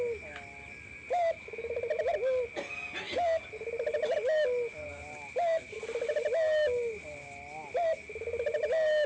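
Puter (Barbary dove) cooing over and over: rolling, trilled coos that end on a short higher note, one phrase every second or two. A steady high whine runs underneath.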